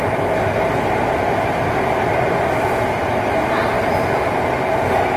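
Steady running noise inside a moving BEML-built metro train cruising along: wheels on rail and drive hum, with no stops or announcements.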